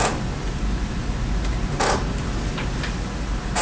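Three short rubbing sounds, about two seconds apart, of a hand smoothing Plasticine clay on a sculpture, over a faint low hum.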